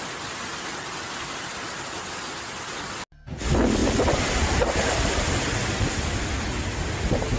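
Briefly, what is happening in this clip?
Heavy rain pouring down in a steady hiss.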